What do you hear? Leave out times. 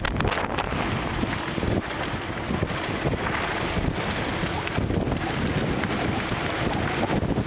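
Wind rushing over the microphone of a camera on a mountain bike riding down a dirt trail, with the tyres rolling over dirt and many small knocks and rattles from the bike going over bumps.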